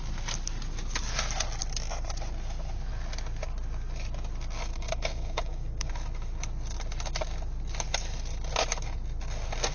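Plastic and card packaging of a toy figure five-pack being pried and torn open by hand: scattered crinkles and small clicks, with one sharper click about eight and a half seconds in.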